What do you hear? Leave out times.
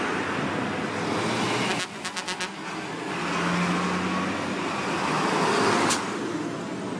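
Tractor and vehicle engines running as the tractors move off, a steady wash of engine and road noise.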